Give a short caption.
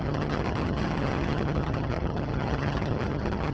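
Loud, steady wind buffeting on the microphone over the running noise of a Konstal 803N tram travelling along its track.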